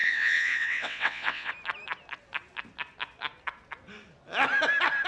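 A man laughing hard. It opens with a high-pitched shriek of laughter, breaks into rapid cackling at about five pulses a second, and swells into another high burst of laughter near the end.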